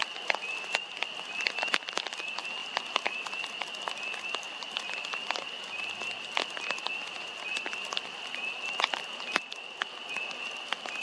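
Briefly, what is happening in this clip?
Raindrops dripping and pattering in irregular clicks, over a steady high-pitched chorus of calling frogs.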